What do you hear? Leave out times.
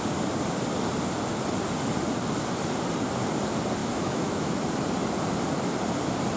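Rushing water: a cascade pouring over a stone weir into the river, a steady, even noise with no change.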